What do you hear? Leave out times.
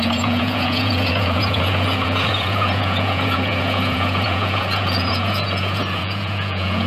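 Komatsu D61EX bulldozer's diesel engine running, its pitch dipping and recovering again and again as it takes load.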